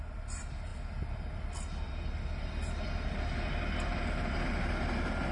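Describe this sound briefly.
Several diesel locomotives coupled together and led by an S200 (ChME3) shunter, running past on the track with a deep engine drone and the rumble of wheels on rail.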